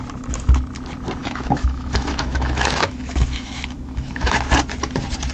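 2022 Topps Heritage baseball card packs rustling and crinkling as a hand shuffles them and lifts them out of their cardboard hobby box, in a string of faint, short, irregular rustles.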